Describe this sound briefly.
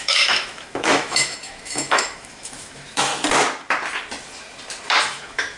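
Ice cubes rattling and clinking in a Boston cocktail shaker (steel tin over a mixing glass), with sharp knocks of glass and metal.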